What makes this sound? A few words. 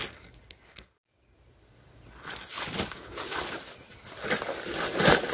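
footsteps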